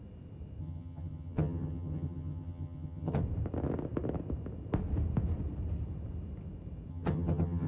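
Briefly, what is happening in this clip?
Aerial firework shells bursting: a steady run of sharp bangs and booms.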